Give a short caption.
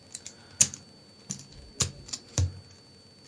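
Poker chips clicking as a player handles a stack at the table.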